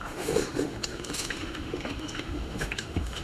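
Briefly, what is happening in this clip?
Close-miked wet eating sounds: chewing and slurping of pan-fried soup dumplings in chili oil, with a steady stream of small crackling mouth clicks.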